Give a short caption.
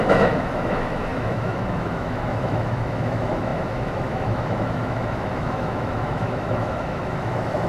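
Kintetsu 9820 series electric train running along the line, heard from inside a car: a steady rumble of wheels on the track, with a few louder swells of noise.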